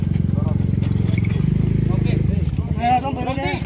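A vehicle engine idling with a steady low rumble that changes character about two seconds in; men's voices talk over it, clearest near the end.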